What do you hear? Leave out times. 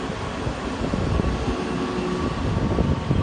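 Taiwan Railway EMU300 electric train running along the track.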